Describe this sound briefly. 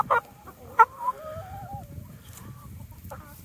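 Flock of hens and a rooster clucking as they feed.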